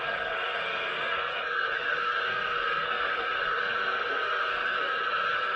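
Hydraulic pump of a 1:15 scale RC Hitachi ZX135US excavator whining steadily as the arm and bucket dig. Its pitch steps up slightly about a second in.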